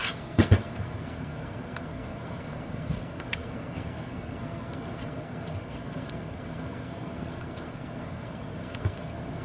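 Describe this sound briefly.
Scattered sharp clicks, ticks and short scrapes of a laptop LCD panel being handled and pried at its edge with a plastic pick, over a steady low hum.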